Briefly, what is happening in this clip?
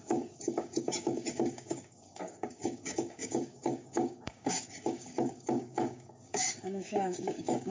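Chinese cleaver chopping meat finely on a round wooden chopping block.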